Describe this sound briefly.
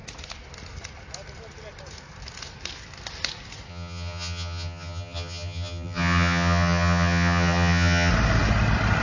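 Dry grass and brush burning with a quiet crackle.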